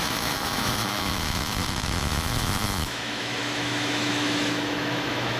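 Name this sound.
welding arc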